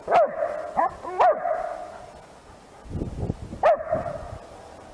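Young German Shepherd giving short, sharp alert barks, four in all: two close together in the first second and a half, a softer one between them, and a last loud one after a gap of about two seconds.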